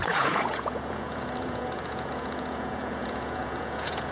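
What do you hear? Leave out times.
Kayak paddle strokes.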